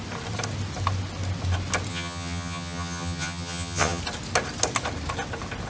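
Small metal clicks and light ticks, scattered and irregular, as a washer and lock nut are threaded by hand onto a motorcycle exhaust bracket screw, over a faint low hum.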